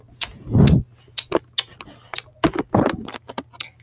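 Irregular sharp clicks and small knocks, with two duller thumps about one and three seconds in: handling noise from the camera or the plastic toy figures being moved.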